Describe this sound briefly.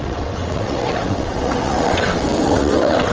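Outdoor street ambience.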